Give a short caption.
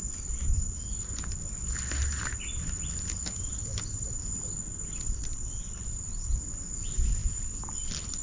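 A steady high-pitched insect drone, with a few scattered rustles and knocks over a low rumble.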